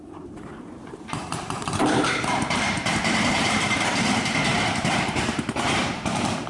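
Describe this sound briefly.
Paintball markers firing.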